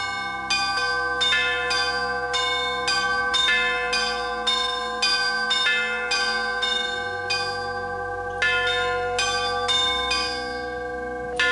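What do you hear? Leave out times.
Orthodox church bells ringing.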